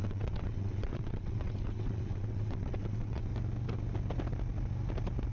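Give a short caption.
Harley-Davidson touring motorcycle's V-twin engine running steadily at highway speed, a low drone mixed with wind rush on the microphone.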